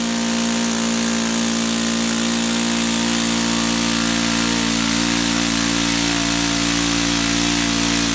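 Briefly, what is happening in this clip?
Saito FA-62 four-stroke glow engine running steadily at half throttle with its needles freshly set.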